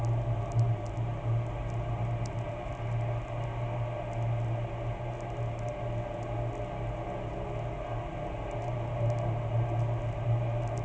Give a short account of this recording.
the place of my constant returns...big abandoned train bridge from soviet times. it was built but, as it happens, no trains crossed the bridge. it stands like some monument of vanity. the recording was made in absolutely still day. very amplified contact microphones on metallic costructions of the bridge and electromagnetic antenna. and ghost trains appears